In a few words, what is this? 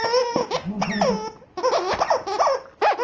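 squeaky toy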